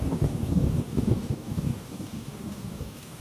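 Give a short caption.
Heavy rain drumming on a corrugated tin roof, a steady hiss, with thunder.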